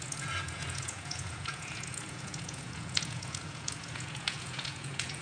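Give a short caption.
Potato kebab patties shallow-frying in oil on a flat iron tawa: steady sizzling dotted with many small crackles and pops.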